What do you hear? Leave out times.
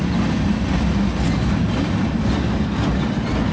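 Freight cars (an empty centerbeam flatcar and tank cars) rolling past: a steady rumble of steel wheels on rail with faint irregular clicks.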